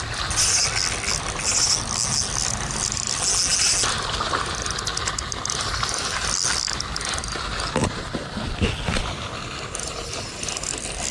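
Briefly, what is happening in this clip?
Fishing reel being wound in repeated short spells, a whirring that starts and stops about a dozen times.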